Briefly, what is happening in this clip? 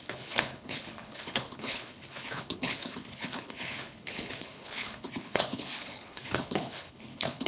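Hands kneading a soft butter-and-flour dough in a plastic bowl.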